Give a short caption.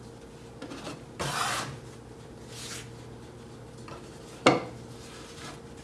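Hands rubbing and sliding soft sourdough dough across a wooden board.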